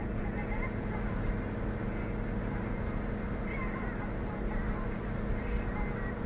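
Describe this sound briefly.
Car engine and road noise heard from inside a moving car: a steady low hum with no sudden changes.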